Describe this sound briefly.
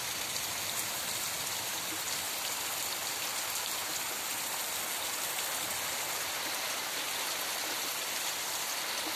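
Heavy rain falling steadily on wet bare earth: an even hiss of drops striking the ground.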